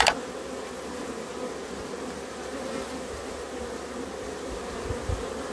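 Honey bees buzzing faintly and steadily around the entrances of wooden hives. A sharp double click stands out about a quarter second in.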